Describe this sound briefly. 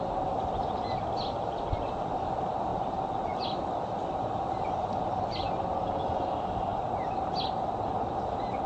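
Bald eagles chittering.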